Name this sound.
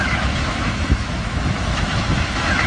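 heavy machinery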